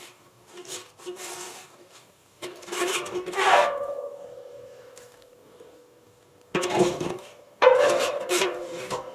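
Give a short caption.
Metal scoop scraping clumped ash and oil-dry absorbent off the steel floor of a Breeo fire pit, in about five bouts of strokes with short pauses between. Under each bout the steel pit rings faintly.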